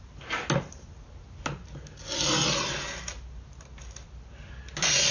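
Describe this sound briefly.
Glass cutter scoring a sheet of stained glass along a wooden straightedge.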